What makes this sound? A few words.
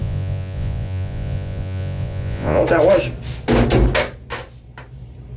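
knocks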